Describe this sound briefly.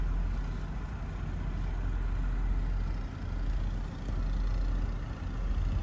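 Wind gusting across the phone's microphone in a snowstorm.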